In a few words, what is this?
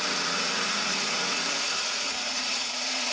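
milling machine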